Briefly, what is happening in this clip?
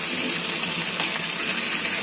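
Tilapia fish fingers sizzling steadily in oil on a flat griddle, with a metal spoon scraping the pan and giving a few sharp taps as the pieces are turned.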